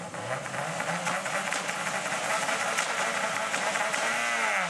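Subaru Impreza rally car approaching at speed, its turbocharged flat-four engine growing louder and higher, with a rapid crackle over it. Near the end the engine pitch dips and climbs again as it lifts and gets back on the power.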